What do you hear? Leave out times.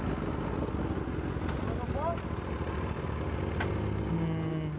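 Sport motorcycle riding at low speed through town, its engine running steadily under a loud rush of wind over the microphone.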